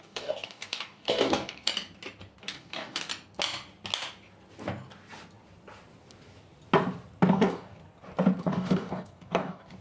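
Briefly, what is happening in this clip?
Clicks and knocks as the steel jar of an electric mixer grinder is handled and fitted.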